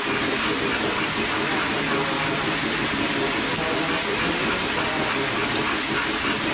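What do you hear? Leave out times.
Dog slat mill turning steadily under a running dog: a continuous rolling clatter of the slats over their rollers, with the dog's paw falls mixed in, holding one even level without pause.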